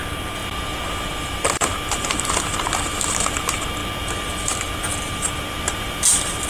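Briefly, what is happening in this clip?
Steady hiss with a constant electrical hum, broken by scattered crackles and clicks.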